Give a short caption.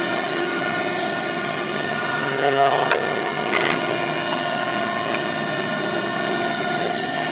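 Mattison surface grinder running: a steady machine hum made of several held tones, with a few sharp clicks.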